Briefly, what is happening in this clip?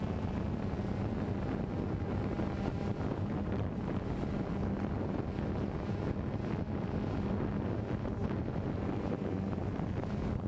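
DJI Phantom 2 quadcopter's four motors and propellers running steadily as it hovers, heard from the GoPro on its airframe, with a steady hum and gusting wind buffeting the microphone.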